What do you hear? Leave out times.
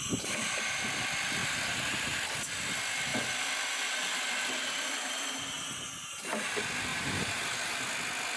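A GOMAD 19 nineteen-spindle boring machine running, making a steady hissing whir.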